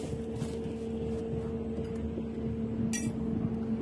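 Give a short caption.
Steady engine drone at an even pitch, slowly growing louder.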